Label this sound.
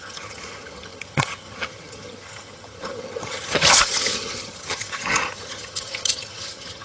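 dry leaves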